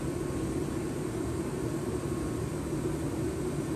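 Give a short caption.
Steady mechanical drone with a few faint knocks scattered through it.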